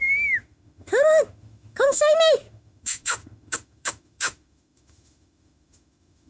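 A person whistles to call a dog: one note that glides up and then holds for about a second. Two short, high called-out sounds follow, then five sharp clicks in quick succession.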